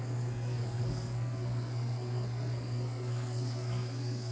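Handheld butane micro torch flame hissing steadily while it heats a solder-filled copper wire lug, over a steady low hum.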